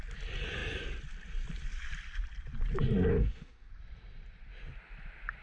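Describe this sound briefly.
Creek water sloshing and gurgling as a snorkeler moves through it.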